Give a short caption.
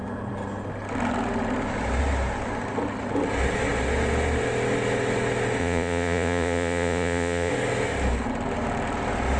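Electric sewing machine running steadily as it stitches machine embroidery on hooped fabric, easing off briefly a few times.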